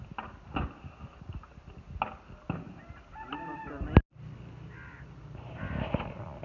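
A long metal ladle knocking and scraping in a large steel cooking pot as it stirs, with a rooster crowing once about three seconds in.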